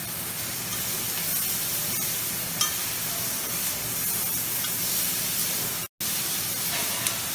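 Shrimp, mushrooms, onions and noodles sizzling steadily on a large flat-top Mongolian barbecue griddle, with metal spatulas clinking against the steel a few times, most sharply about two and a half seconds in and again near the end.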